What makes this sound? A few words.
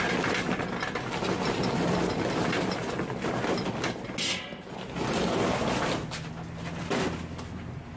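charcoal briquettes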